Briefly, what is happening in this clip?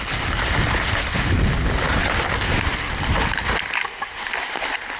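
Mountain bike ridden downhill over a leaf-covered dirt trail: wind rushing over the microphone and tyres rolling through dry leaves, with frequent knocks and rattles from the bike as it hits bumps.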